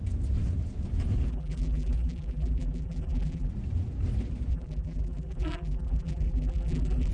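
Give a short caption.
Steady low engine and road rumble inside a moving coach bus's cabin.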